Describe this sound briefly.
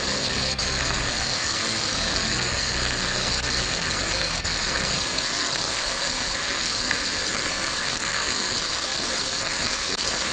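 Wind rushing over the on-bike microphone at road speed, with the Honda VTR1000F Firestorm's V-twin engine running underneath.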